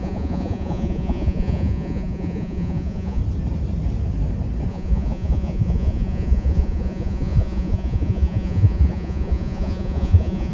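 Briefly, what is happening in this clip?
Freight cars rolling past at speed: a steady rumble and clatter of steel wheels on the rails.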